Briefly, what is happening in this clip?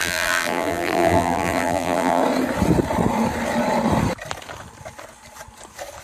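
Hand-cranked ice auger boring through lake ice.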